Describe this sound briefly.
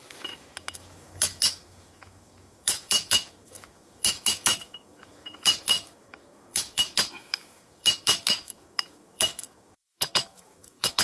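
Hammer blows driving a tapered roller bearing onto a limited-slip differential's hub.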